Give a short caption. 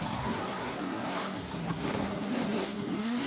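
Lifted mud-bog truck engine revving hard while churning through a mud pit.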